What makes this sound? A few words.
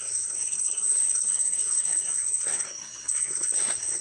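chickens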